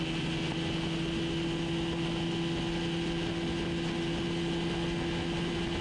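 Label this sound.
outboard motor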